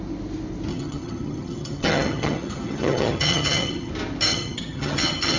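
Dishes and utensils clattering and clinking: a sharp knock about one and a half seconds in, then a run of quick knocks and ringing clinks.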